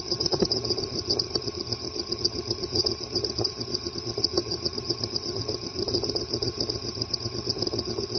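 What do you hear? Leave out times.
Hard drive with a physically damaged disk assembly, making a steady buzzing hum with fast, fine chattering and a few sharper clicks: the symptom sound of a drive with damaged internals.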